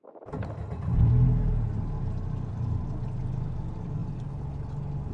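Small boat's outboard motor running steadily under way across choppy water. It comes in suddenly just after the start and is loudest about a second in.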